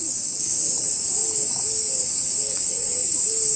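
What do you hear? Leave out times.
Steady, high-pitched drone of cicadas calling in chorus.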